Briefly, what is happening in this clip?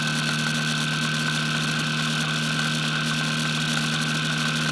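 Yamaha XT 225 Serow's single-cylinder four-stroke engine running steadily at cruising speed, with a constant rush of wind and road noise.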